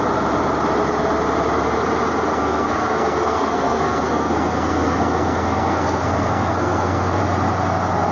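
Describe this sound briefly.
Class 43 HST power car's diesel engine running steadily.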